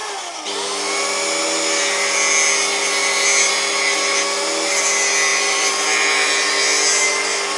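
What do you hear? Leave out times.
Angle grinder running and cutting rigid plastic pipe.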